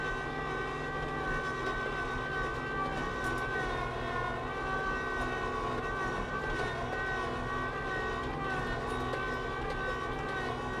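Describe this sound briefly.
Kubota LX2610 compact tractor's diesel engine running steadily under load as it climbs a slushy, icy hill in two-wheel drive on chained tires, with a steady high whine over the engine note.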